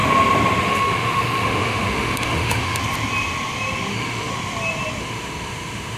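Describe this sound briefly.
A JR West 227 series electric commuter train comes into the station. Its wheels click over the rail joints as it passes.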